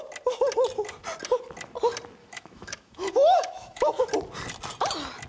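A clock ticking, several ticks a second, with short pitched vocal sounds that rise and fall over it.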